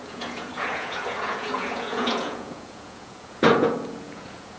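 Water pouring from a plastic jug into a thin welded stainless steel evaporator pan, filling it to test the seams for leaks. About three and a half seconds in comes a single sharp knock, the loudest sound, with a short ringing tail.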